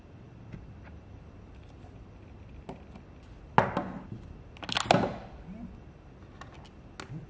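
Handling noise of a hard plastic RC transmitter and the small RC car being picked up, set down and turned over in the hands: a few faint clicks, a sharp knock about four seconds in, a cluster of louder knocks and rattles about a second later, and a couple of small clicks near the end.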